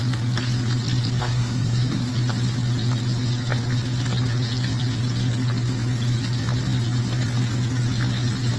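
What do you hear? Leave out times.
Hot oil sizzling and crackling steadily around whole fish shallow-frying in a stainless steel pan, over a steady low hum.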